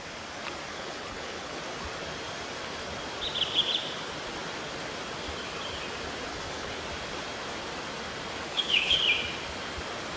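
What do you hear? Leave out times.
Steady rush of flowing water.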